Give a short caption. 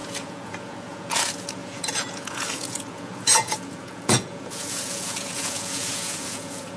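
Kitchen work with utensils and dishes: scattered clinks and knocks of metal and glassware over a steady machine hum. A few short bursts of hiss come through.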